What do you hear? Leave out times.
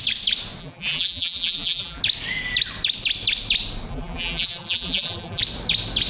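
Bar-winged prinia (ciblek) calling.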